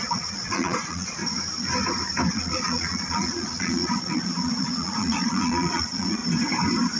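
Steady high-pitched insect drone with faint scattered noises, broken by two sharp knocks about half a second in and near two and a half seconds in.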